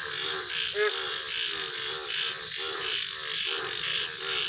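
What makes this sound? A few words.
frogs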